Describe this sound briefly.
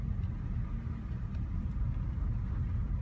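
A car in motion heard from inside its cabin: a steady low rumble of tyres and engine at an even road speed.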